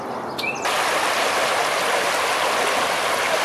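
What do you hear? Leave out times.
Scattered short bird chirps and calls over a steady soft rush.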